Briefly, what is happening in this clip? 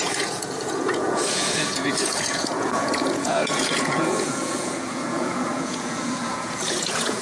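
Shallow creek water trickling over gravel, with knocks and scrapes of gravel as someone wades and digs in the creek bed with a metal hand trowel.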